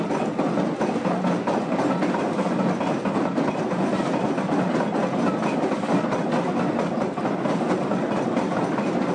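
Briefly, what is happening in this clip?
Three-stamp mill running, its stamps dropping in the mortar box to crush ore in a steady, rapid clatter of heavy impacts.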